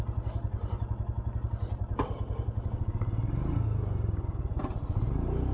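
Royal Enfield Himalayan's single-cylinder engine idling with a fast, even thumping beat, and a sharp click about two seconds in.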